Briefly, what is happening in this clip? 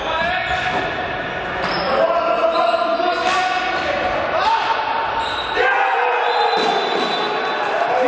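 Indoor hockey play in a sports hall: shoes squeaking on the wooden floor, sharp knocks of sticks on the ball, and players' shouts, all echoing in the hall.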